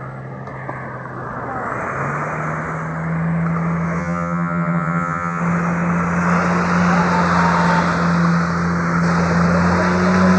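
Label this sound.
boat motor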